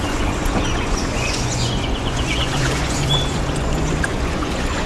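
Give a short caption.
River current running past a drifting boat, an even rushing noise with a low rumble.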